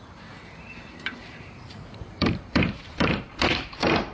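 Five quick hammer blows on timber, about one every half second, each ringing briefly.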